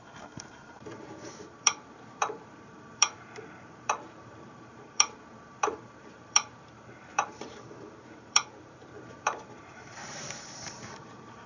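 Plastic temperature dial of an electric contact grill clicking as it is turned by hand, about ten sharp clicks at irregular intervals of under a second. A short rustle follows near the end.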